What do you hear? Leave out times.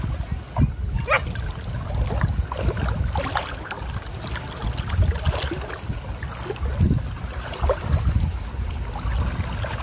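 Water sloshing and splashing as people wade through shallow, knee-deep water.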